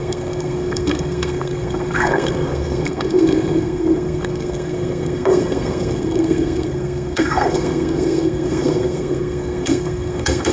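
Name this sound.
ladle stirring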